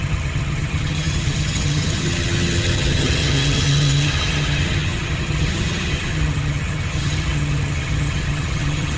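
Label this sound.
truck engine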